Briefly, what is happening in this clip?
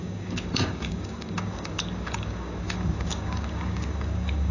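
Baby macaque biting and chewing a green candy strip: scattered small clicks and smacks.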